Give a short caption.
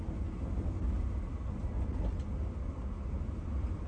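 Bus running.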